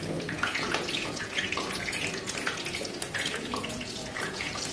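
Laung lata pastries deep-frying in hot oil in a kadhai over medium heat: a steady, dense crackling sizzle.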